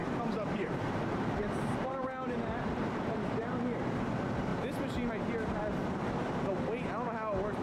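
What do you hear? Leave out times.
Warehouse conveyor machinery running steadily, with voices talking over it.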